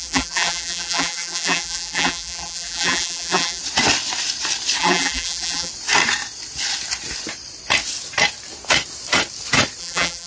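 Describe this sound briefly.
A hand hoe chopping into soil, stroke after stroke.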